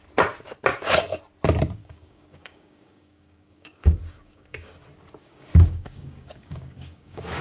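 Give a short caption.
Irregular knocks and clunks of a heavy Bosch GSH 11 E demolition hammer body being turned over and set down on a workbench, with rattling and scraping of parts and a screwdriver as its housing is taken apart. Several sharp knocks stand out.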